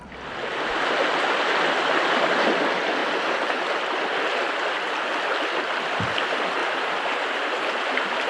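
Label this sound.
river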